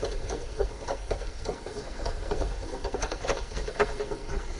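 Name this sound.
nut fastening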